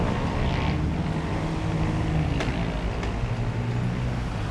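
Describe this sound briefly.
Road traffic driving past: a box truck, a minibus van and cars going by one after another, their engines humming, with several passes swelling up and fading.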